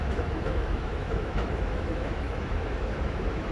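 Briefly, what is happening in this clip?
An R188 subway train on the 7 line pulling out of the station. Its traction motors whine upward in pitch as it gets moving, a few wheel clacks over rail joints follow, and the train's rumble carries on as it draws away.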